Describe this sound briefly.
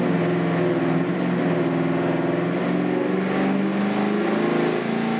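Carbureted 393 cubic-inch stroker Ford Windsor V8 pulling under load on an engine dyno, its note rising steadily as the revs climb from idle to over 5,000 rpm in a full sweep test.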